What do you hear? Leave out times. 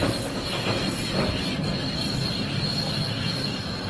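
A train passing by: a steady rumble of railcars with a high, steady squeal on top, slowly fading.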